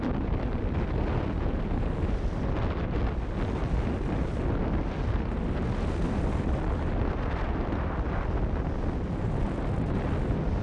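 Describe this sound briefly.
Steady, loud wind rushing over the microphone of a camera moving at skiing speed, mixed with the scrape of skis carving on groomed snow.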